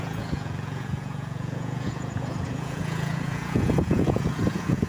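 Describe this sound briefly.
Engine of a vehicle being ridden along a street, running steadily with a low hum.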